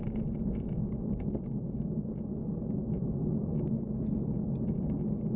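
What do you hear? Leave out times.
Steady low rumble of wind and running noise from a bike travelling along a road, with faint scattered ticks above it.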